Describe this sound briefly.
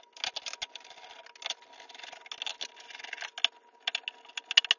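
Screwdriver with a T15 Torx bit loosening the screws around a scooter's clear plastic deck cover: a steady string of small irregular metal clicks and short scrapes as the bit seats in and turns each screw.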